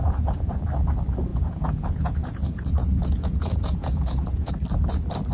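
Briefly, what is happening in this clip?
Two rabbits chewing leafy greens (lettuce, collard greens and parsley).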